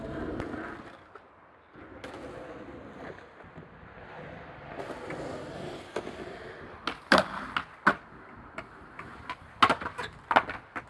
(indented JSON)
{
  "title": "Krupp-Park, Berthold-Beitz-Boulevard, Essen, Deutschland - essen, thyssen-krupp park, scater playground",
  "date": "2014-04-19 15:50:00",
  "description": "Im neu eingerichteten Thyssen-Krupp Park an einem Platz für Scater. Der Klang von zwei Jugendlichen die Sprünge üben. Im Hintergrund Fahrzeuggeräusche.\nInside the new constructed Thyssen-Krupp park at a playground for scater. The sound of two boys rehearsing jumps. In the distance motor traffic.\nProjekt - Stadtklang//: Hörorte - topographic field recordings and social ambiences",
  "latitude": "51.46",
  "longitude": "6.99",
  "altitude": "54",
  "timezone": "Europe/Berlin"
}